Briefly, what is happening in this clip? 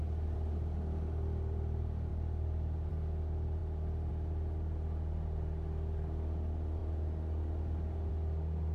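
A single-engine Cessna's piston engine and propeller running steadily at takeoff power, heard from inside the cabin through the takeoff roll and climb-out.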